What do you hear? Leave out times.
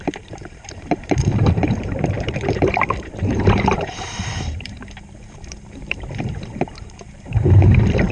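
Diver breathing through a regulator underwater.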